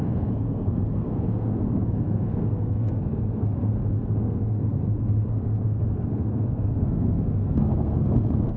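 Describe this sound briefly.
Car cruising at highway speed, heard from inside the cabin: a steady low rumble of engine and tyre noise.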